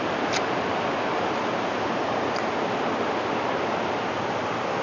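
Steady rush of a mountain stream's flowing water, with a couple of faint sharp ticks about half a second and two and a half seconds in.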